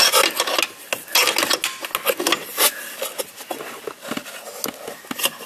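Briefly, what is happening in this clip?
A 13 mm open-ended spanner clicking and clinking on the nut of the wiper motor crank as the nut is tightened.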